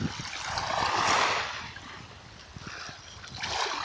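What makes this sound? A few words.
sea waves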